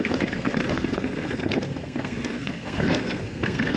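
Mountain bike descending a dry, loose dirt trail: tyres crunching over dirt and rocks, with a dense, irregular clatter of knocks and rattles from the bike.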